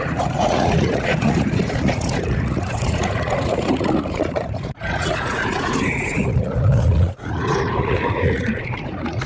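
Diesel engines of a backhoe loader and farm tractors running, in three short clips joined with abrupt cuts about halfway through and again a little later.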